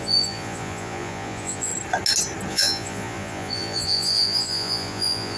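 Light clinks of fingers and dough against a stainless steel bowl, two sharp ones a little after two seconds in, while dough is pinched out by hand. A faint high steady tone sounds in the second half.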